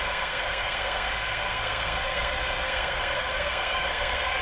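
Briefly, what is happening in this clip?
Steady whirring noise with a faint steady tone from a Genmitsu Z5-1 galvo fiber laser running while it traces its red-light framing outline.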